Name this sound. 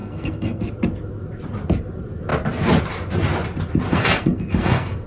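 cat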